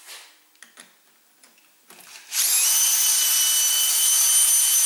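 Cordless drill spinning a hex bit in a four-jaw lathe chuck's jaw-screw socket, unscrewing the jaw. A few light clicks, then about two and a half seconds in the drill starts and runs with a loud, steady high whine.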